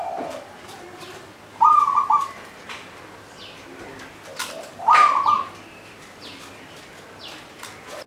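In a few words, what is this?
zebra dove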